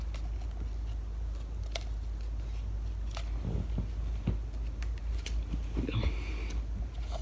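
Yellow paper rustling faintly as a sheet is rolled into a tight tube by hand, with scattered small clicks and taps of the paper being handled.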